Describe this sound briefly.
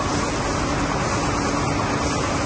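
Nilpeter FB 3300 servo-driven UV flexo label press running.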